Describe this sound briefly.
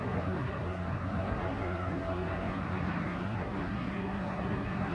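Steady low drone of ship machinery in the harbour, with two constant hum tones over a broad even rumble.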